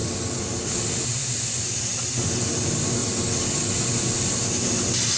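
Dual-action airbrush hissing steadily as it sprays through the freshly unclogged nozzle, now spraying clean. The hiss steps up slightly about half a second in and turns into a louder burst near the end.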